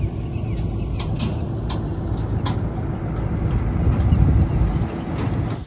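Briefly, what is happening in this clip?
Preet combine harvester's engine running with a steady low rumble.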